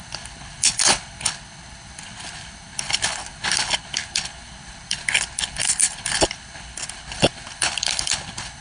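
Clear plastic bag crinkling as it is handled, in irregular bursts of crackles, loudest about half a second in.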